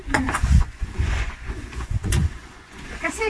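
Wind buffeting the microphone in uneven gusts, with a few sharp knocks and brief snatches of a voice.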